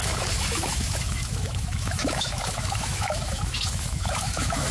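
Water splashing and trickling in short bursts as people wade in a shallow canal and set a fishing net, over a steady low rumble.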